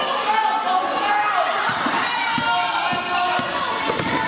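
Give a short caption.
Youth basketball game in a gym: a basketball bouncing on the hardwood floor under a steady din of players' and spectators' voices and shouts that echo around the hall.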